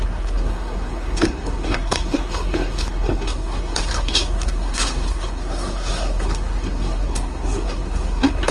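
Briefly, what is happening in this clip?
Close-miked chewing and biting of a crispy fried chicken cutlet.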